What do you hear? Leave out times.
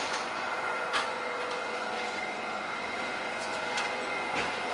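Inside a St Petersburg metro 81-722 'Yubileyny' train pulling out of a station: steady running noise with the thin whine of the traction drive.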